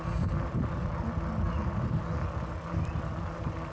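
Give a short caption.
Wheels rolling along a concrete sidewalk: a low, uneven rumble with small knocks over the surface, under a steady low hum.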